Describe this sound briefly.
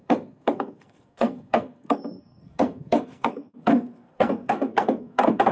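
Several hand hammers driving nails into wooden deck boards.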